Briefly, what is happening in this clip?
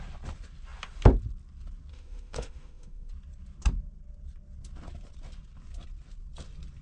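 Rough stones being set down on other rocks: scattered knocks and scrapes of stone on stone.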